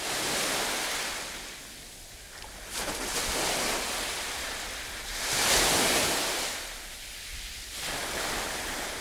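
Small sea waves washing onto a beach, the surf swelling and fading every few seconds, with some wind on the microphone.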